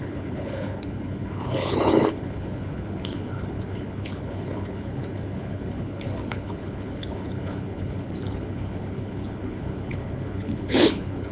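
Person eating instant noodle soup: quiet chewing and faint small clicks, with two loud slurps of noodles, one about one and a half seconds in and a shorter one near the end.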